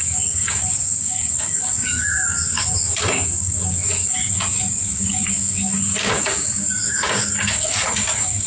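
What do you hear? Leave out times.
Steady high-pitched insect drone.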